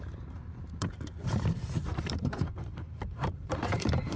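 Replacement HVAC blower motor being handled and fitted up under a pickup's dash: irregular plastic clicks, knocks and short scrapes, coming more often toward the end.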